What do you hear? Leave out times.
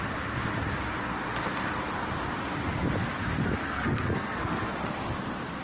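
Road traffic noise.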